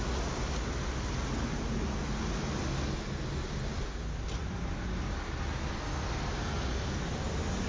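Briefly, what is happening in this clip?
Steady city road traffic noise, car engines and tyres, from a scooter riding among cars, with a heavy low rumble.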